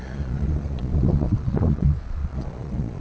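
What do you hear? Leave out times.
Wind buffeting the camera microphone: a loud low rumble that swells and eases in gusts.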